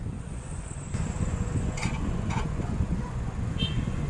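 A steady low background rumble, with three light clicks and taps as an amplifier circuit board is handled and turned over on the bench.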